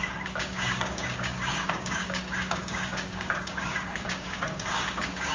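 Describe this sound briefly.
Dense, irregular clicking and clattering over a steady low hum, from a small five-bar linkage robot mechanism moving continuously.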